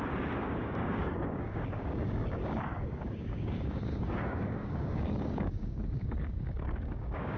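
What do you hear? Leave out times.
Heavy wind buffeting on an action camera's microphone, mixed with the rushing hiss of a single water ski cutting across the water at towing speed. The rush swells and dips as the ski carves across the wake and throws spray.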